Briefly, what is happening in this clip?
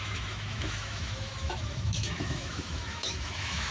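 Cubed pork sizzling as it starts to fry in a hot metal wok with browned onion and garlic, stirred with a metal spoon.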